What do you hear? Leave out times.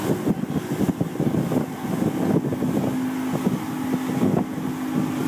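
Towboat's outboard motor running steadily at speed, with wake water rushing and wind buffeting the microphone.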